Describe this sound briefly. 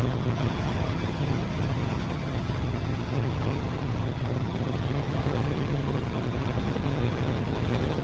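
The diesel-electric engine of an SRT Hitachi locomotive (HID 4513) runs as it pulls a train out of the station and passes close by, a loud steady low drone.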